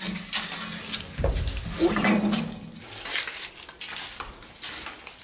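A rusty steel hatch plate handled by its grip handle: metal clanks and scraping, with a heavy thump about one and a half seconds in.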